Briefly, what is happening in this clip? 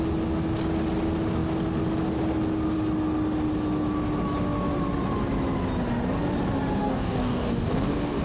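Volvo B7TL double-decker bus's engine cooling fan whining steadily over diesel engine and road noise, heard inside the lower deck.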